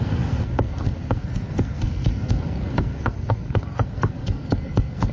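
Knife chopping grilled pork on a round chopping board, a quick even run of about four chops a second starting about half a second in, over a steady low rumble.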